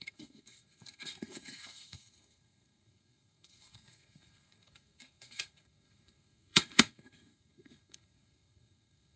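Paper rustling as a CD booklet is handled and put away, then two sharp clacks of a plastic CD jewel case being set down on a table, the loudest sounds, followed by a few light taps.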